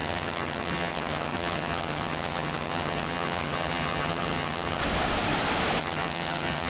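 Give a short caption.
Steady rush of falling water from the Krka river's waterfalls, with small jumps in level between takes.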